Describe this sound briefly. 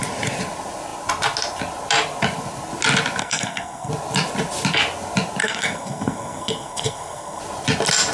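Small plastic Lego pieces clicking and clattering as they are handled, fitted and pressed together on a wooden table: irregular light clicks throughout, with a few louder snaps.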